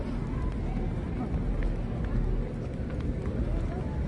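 Indistinct voices and street noise picked up by a handheld phone microphone on the move, under a steady low rumble.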